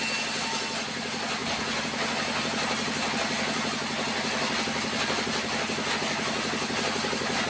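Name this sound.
band saw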